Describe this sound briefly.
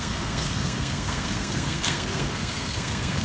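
Rain falling on a car's roof and windscreen, heard from inside the cabin as a steady patter with individual drops ticking on the glass.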